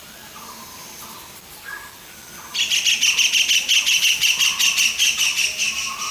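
A bird chirping: a fast, even run of repeated high chirps starts about three seconds in and carries on to near the end, with fainter short calls before it.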